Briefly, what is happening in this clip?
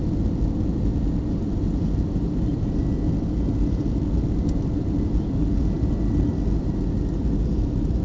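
Steady rumble of an Airbus A320's engines and rushing air, heard from inside the passenger cabin during the final approach, with a faint steady hum.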